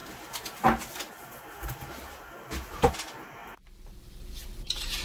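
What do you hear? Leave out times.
Tarot cards being gathered off a tabletop and the deck tapped square.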